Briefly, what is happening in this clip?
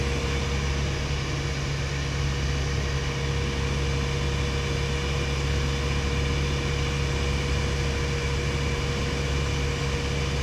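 A Piper PA-22-108 Colt's four-cylinder Lycoming O-235 engine and propeller drone steadily in flight, heard from inside the fabric-covered cabin. The pitch and level hold even throughout.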